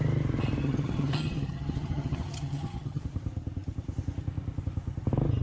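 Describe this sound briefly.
Small motorcycle engine running close by.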